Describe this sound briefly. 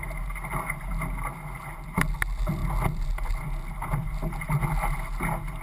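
Water rushing and splashing along a racing outrigger canoe's hull and outrigger float as the crew paddles hard, with irregular splashes and knocks from the paddle strokes and a low rumble of wind on the microphone.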